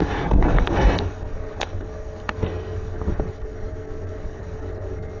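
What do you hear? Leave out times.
Steady low electrical hum with a few faint higher steady tones above it. Scattered short clicks break it.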